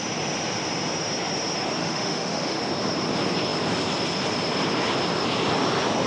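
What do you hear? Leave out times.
Canadair CT-114 Tutor jet's turbojet engine running.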